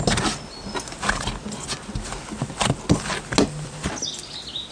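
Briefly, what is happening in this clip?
Hands kneading a coarse dough in an enamel bowl.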